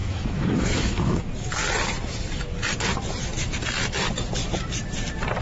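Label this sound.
knife cutting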